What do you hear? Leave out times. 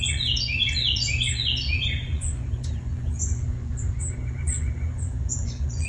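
Songbirds singing.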